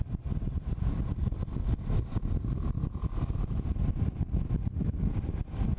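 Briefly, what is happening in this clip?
Honda CBR250R's single-cylinder engine running at a steady cruise on the highway, under a constant rush of wind and road noise at the camera.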